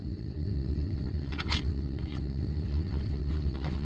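Steady low hum and rumble inside a car's cabin, with one short click about halfway through.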